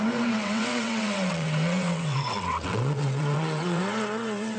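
Rally car engine running hard through a corner, its pitch rising and falling with the throttle and gear changes. It drops low about three seconds in, then climbs again as the car accelerates away.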